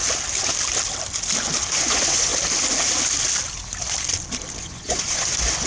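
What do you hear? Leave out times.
A dog splashing and wading in a garden pond.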